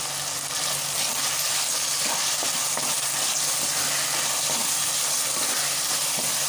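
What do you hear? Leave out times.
Chopped tomatoes and onions frying in oil in a pressure cooker with a steady sizzle, sautéing down to soften, while a spoon stirs them with light scrapes and ticks against the pot.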